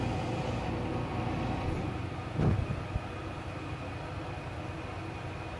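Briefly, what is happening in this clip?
Steady low mechanical hum.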